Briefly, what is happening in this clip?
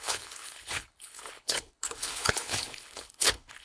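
Hands squeezing and kneading clear slime loaded with foam beads and glitter, giving a dense, irregular run of crunchy crackles and sharp little pops.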